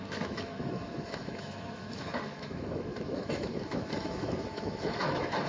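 Terex tracked hydraulic excavator running with a steady engine hum as its bucket tears at a building's roof and walls, with several crashes and clatters of breaking material, the loudest about five seconds in.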